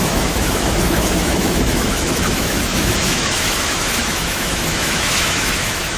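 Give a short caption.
Heavy, steady rain pouring with a low rumble of thunder underneath.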